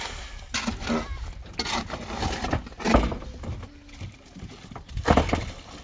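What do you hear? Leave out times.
Irregular scraping and knocking from a steel trowel and metal mortar bowls as cement mortar is worked over a corrugated sheet-metal roof.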